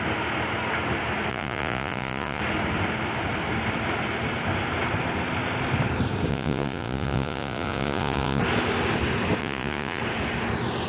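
Portable rice thresher running with a steady hum from its small gasoline engine as rice stalks are fed into the threshing drum. The noise gets louder for a few seconds past the middle.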